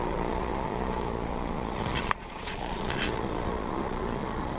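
Busy city-street ambience: a steady rumble of traffic and passers-by. About two seconds in, a sharp click and the sound drops abruptly, then the same street noise carries on.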